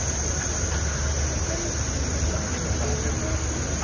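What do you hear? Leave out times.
Steady outdoor background: a constant high-pitched hiss and a low hum, with faint distant voices murmuring. No distinct sound from the elephants stands out.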